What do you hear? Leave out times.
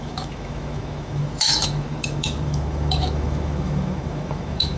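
A spoon clicking and tapping against a small glass jar and bowl as relish is scooped out.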